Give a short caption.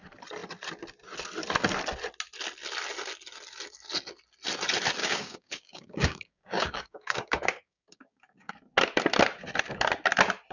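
Packaging being torn open and handled during an unboxing: irregular bursts of tearing and crinkling with a few sharp clicks, broken by short silent gaps.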